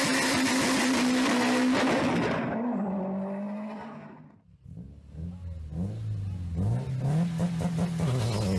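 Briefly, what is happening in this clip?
Turbocharged flat-four engines of Subaru Impreza WRX/STI sedans revving hard in three separate clips. Revs are held at a steady, choppy pitch on a two-step launch limiter, and in the last clip they rise and fall repeatedly.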